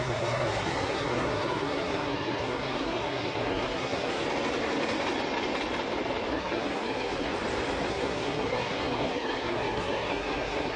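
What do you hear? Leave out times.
A V/Line G class diesel-electric locomotive, with its two-stroke EMD 16-645 V16 engine, works a loaded grain train up a steep 1 in 50 grade.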